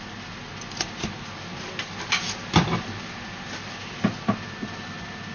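Handling noise from a Xiaomi Redmi Note 5A's display module and plastic frame turned over in the hands: a scatter of light clicks and knocks, a brief scrape near the middle, and two sharp clicks close together later on.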